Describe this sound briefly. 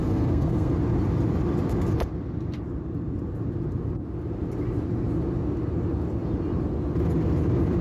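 Steady cabin noise of an Airbus A321 airliner in flight, the engines and airflow making a dense, low rushing sound.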